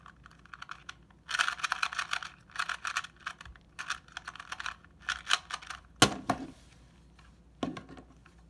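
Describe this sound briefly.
Plastic 2x2 Rubik's cube being turned quickly to scramble it: bursts of fast clicking and rattling layer turns with short pauses between.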